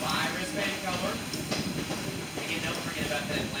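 A passenger train rolling along, a steady rumble and rattle of the coach's wheels and running gear heard through an open window, with voices over it.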